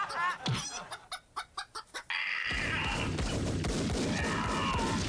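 Chickens clucking: a run of short separate clucks in the first two seconds, then a denser, busier stretch of clucking.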